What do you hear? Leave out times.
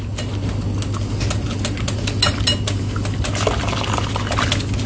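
Wire whisk beating eggs and sour cream in a glass bowl, a quick run of light clicks and scrapes of metal on glass, over a steady low hum. The mix is being tempered: hot broth is added gradually while whisking hard so the eggs and cream don't curdle.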